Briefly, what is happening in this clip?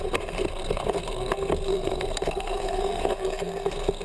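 Mountain bike riding down a rocky dirt trail, heard from a helmet-mounted GoPro: a steady hum and rumble of tyres rolling over hard-packed dirt and gravel, with constant rattling clicks and knocks from bumps.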